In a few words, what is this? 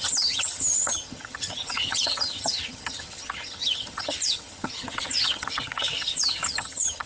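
birds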